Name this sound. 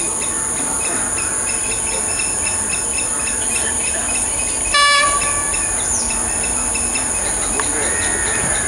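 train horn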